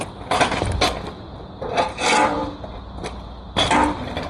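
Kick scooter knocking and scraping on asphalt: about four sharp clacks of the deck and wheels, with rough scraping in between.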